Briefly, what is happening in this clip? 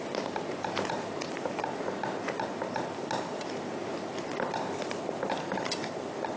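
Wire whisk stirring a thin yogurt and gram-flour kadhi batter in a non-stick pan, its tines making light, irregular clicks against the pan.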